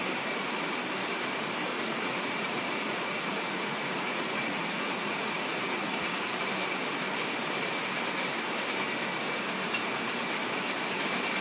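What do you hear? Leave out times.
Warehouse conveyor system running: a steady mechanical rattle and hum of rollers and belts.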